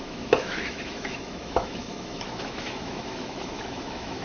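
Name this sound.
cooking pot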